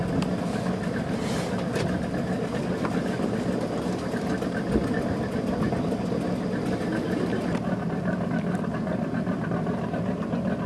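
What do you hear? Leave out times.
Tour boat's engine idling, a low, even hum.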